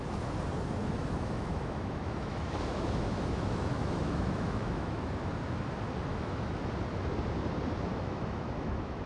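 Stormy open sea: big waves churning and breaking, with wind, a loud, steady rush. The higher hiss drops away abruptly just before the end.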